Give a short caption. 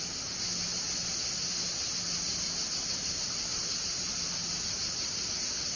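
A steady, high-pitched chorus of summer cicadas over a low, even rush of flowing water.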